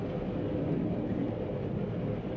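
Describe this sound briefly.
Steady rumble of a railway passenger carriage running along the track.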